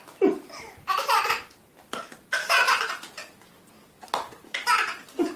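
Baby belly-laughing in repeated bursts about a second apart, with short pauses between and a couple of sharp clicks.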